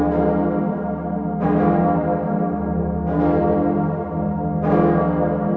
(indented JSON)
{
  "title": "Sens, France - Savinienne et Potentienne",
  "date": "2010-12-24 23:55:00",
  "description": "The two very big bells of the Sens cathedral.\n0:46 mn : the first stroke. The first bell, The Savinienne.\n2:33 : the second bell, the Potentienne.\nRecorded into the tower by -17°C ! It was extremely loud (135 dB, but it was said to us). Doves were flattened on the ground ! The first time they rang after 35 years of silence, an old person was crying, thinking the pope was dead.\nThese two bells are the few ones on the top of bells. Optimally to listen very loud, as it was inside.\nRecord made with Nicolas Duseigne on the christmas mass.",
  "latitude": "48.20",
  "longitude": "3.28",
  "altitude": "76",
  "timezone": "Europe/Paris"
}